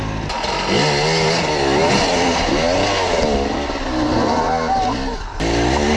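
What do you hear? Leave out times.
Off-road motorcycle engines revving up and down over and over in short throttle bursts, several bikes overlapping.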